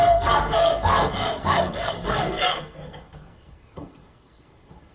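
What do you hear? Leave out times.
Hand hacksaw cutting a welded steel footpeg bracket held in a bench vise, in quick, even back-and-forth strokes with a ringing tone from the metal under them.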